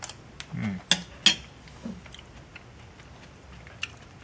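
Someone eating with a spoon from a bowl: a few sharp clicks of the spoon against the bowl and teeth in the first two seconds, the loudest about one and a half seconds in, with a brief low hum of voice, then a single small click about four seconds in.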